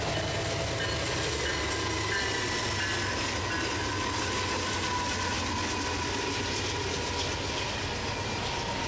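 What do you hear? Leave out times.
GE diesel-electric freight locomotives approaching and passing.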